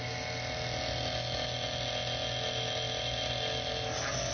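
Electric high-pressure boiler feed pump running with a steady hum. About four seconds in, its airlock valve is opened and a hiss of spraying water joins in as the pump's tone drops slightly: air is being bled out of the pump line once pressure is up.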